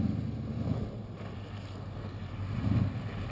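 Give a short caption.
Square-body pickup truck's engine running as it drives up, rising and falling with the throttle and getting louder as it approaches.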